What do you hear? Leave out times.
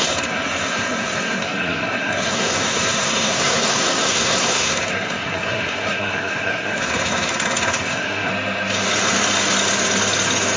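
Metal clicks and knocks from tightening the four-jaw chuck.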